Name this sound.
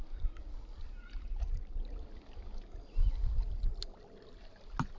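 wind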